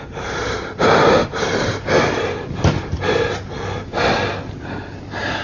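A man breathing hard with effort while curling a barbell, puffing out about once a second. A single sharp click comes about two and a half seconds in.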